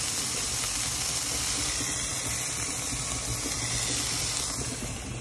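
Halved cherry tomatoes, chopped garlic and chili sizzling steadily in oil in a frying pan, over a low steady hum.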